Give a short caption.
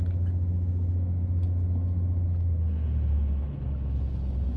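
Diesel multiple unit heard from inside the carriage while running: a steady low rumble of engine and wheels.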